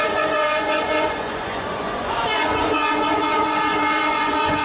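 Diesel locomotive's horn sounding two blasts: a short one of just over a second, then a longer one of about two and a half seconds that cuts off suddenly.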